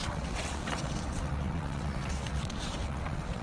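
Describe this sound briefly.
Paper pages of a workbook rustling and being turned and shifted by hand, in scattered short rustles and light clicks over a low steady hum.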